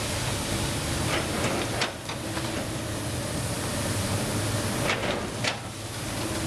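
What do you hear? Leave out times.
Komatsu PC290 NLC hydraulic excavator's diesel engine running steadily under load, with a hydraulic whine that rises and falls as the arm works. Its demolition grapple crunches through masonry walls, with several sharp cracks and clatters of falling rubble, over a steady hiss of water spray.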